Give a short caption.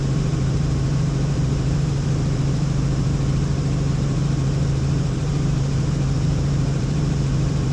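Helicopter in flight, heard from on board: a steady, loud drone of engine and rotor with a strong low hum.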